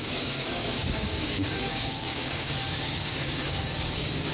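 Steady hiss with a few soft low knocks about a second in.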